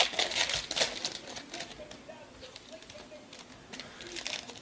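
Foil wrappers of trading-card packs crinkling as the packs are torn open and the cards handled. There are two spells of crinkling, one in the first second or so and another about four seconds in.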